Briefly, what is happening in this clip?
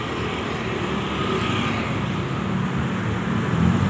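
Busy road traffic passing close by.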